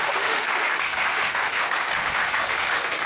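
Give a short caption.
An audience applauding: dense, steady clapping from a roomful of people.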